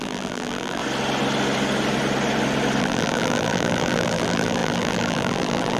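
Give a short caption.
Compact tractor engine running as it works a rear-mounted rotary tiller through dirt.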